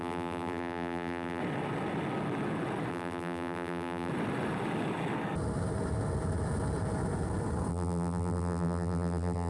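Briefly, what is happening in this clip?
Helicopter engine and rotor running steadily and loudly, heard from the open cabin door with wind rushing past.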